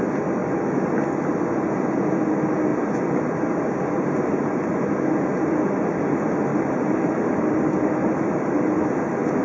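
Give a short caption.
Dornier 328 twin turboprop engines running at taxi power: a loud, steady drone with a held hum.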